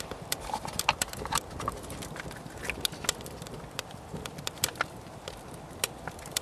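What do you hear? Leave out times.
Wood fire crackling in a homemade ammo-box wood stove, with many sharp, irregular pops over a steady hiss.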